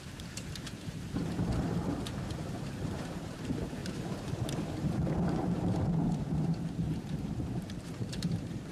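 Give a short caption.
Rolling thunder over steady rain.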